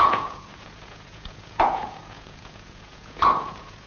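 Three slow, evenly spaced knocks about a second and a half apart, each with a short ringing tone after it, made as the heavy footsteps of a walking shadow in a told horror story.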